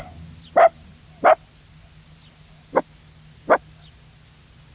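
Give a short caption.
Sealyham terrier barking in single barks.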